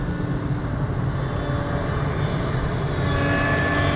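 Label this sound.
excavator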